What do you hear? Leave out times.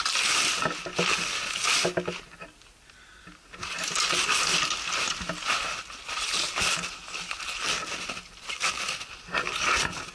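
Footsteps crunching through deep snow in an irregular run.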